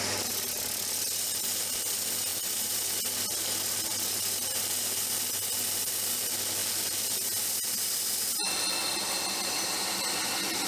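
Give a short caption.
Benchtop belt grinder running steadily while the flat side of a rust-pitted steel cleaver blade is pressed against the abrasive belt, grinding the pitting off the steel.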